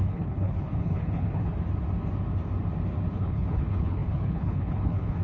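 Riverboat's engine running steadily while under way, heard inside the passenger cabin as an even low hum.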